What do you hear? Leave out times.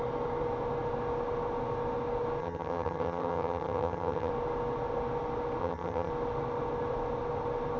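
Hot-air rework station blowing on a BGA flash memory chip to melt its solder for removal.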